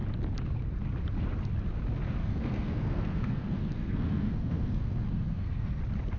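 Heavy wind buffeting on the microphone of a camera mounted outside a moving car in the rain: a dense, steady low rumble, with scattered small ticks of raindrops striking the camera.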